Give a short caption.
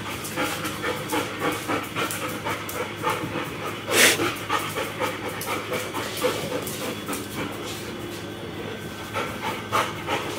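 Golden retrievers panting.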